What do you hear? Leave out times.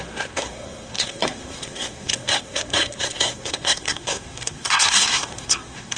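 Shears snipping through thin aluminum can sheet: a run of small, irregular crisp snips and clicks.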